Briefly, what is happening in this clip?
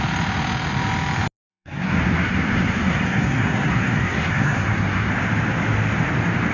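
Steady roadside traffic noise from a busy multi-lane road, with cars, pickups and motorbikes passing.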